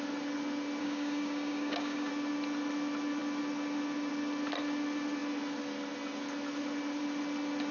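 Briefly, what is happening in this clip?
Steady electrical hum, with four short sharp clicks spread through it.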